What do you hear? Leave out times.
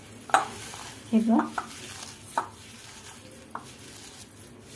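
Hands crushing and rubbing rose petals with sugar granules in a bowl: a steady soft crackling rustle, with a few short sharp clicks against the bowl.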